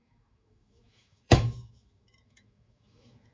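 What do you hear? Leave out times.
Scattered knocks and clinks of kitchen handling around a stainless steel pot on a glass-ceramic hob.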